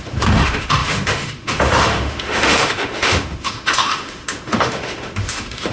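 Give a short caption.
A large cardboard shipping box being handled and opened by hand.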